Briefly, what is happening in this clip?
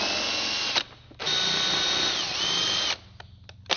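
Cordless drill drilling out the two rivets that hold the flap plate on a BMW 2002 heater box.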